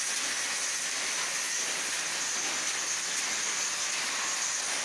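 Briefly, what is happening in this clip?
Dense, steady mechanical clatter of power looms running in a weaving shed, with a continuous rapid rattle and no pauses.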